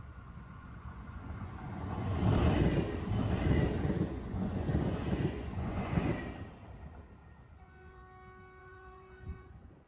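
A train passes by, loud for about four seconds, then fades. About a second later a train horn sounds one steady blast lasting about two seconds.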